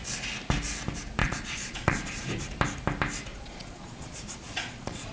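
Chalk writing on a chalkboard: an irregular run of short taps and scratches as a word is written, thinning out for a moment about two-thirds of the way through.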